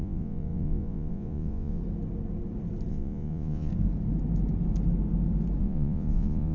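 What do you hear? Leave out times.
Steady low rumble of a car's engine and tyres heard from inside the cabin while driving on a highway, with a few faint, irregular ticks.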